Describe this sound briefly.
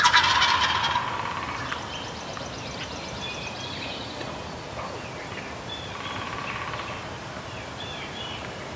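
Wild turkey gobblers gobbling.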